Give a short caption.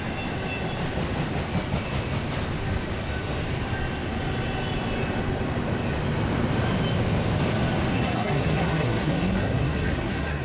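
Double-stack intermodal container well cars of a freight train rolling past: a steady rumble of steel wheels on rail, with thin high squeal tones coming and going above it.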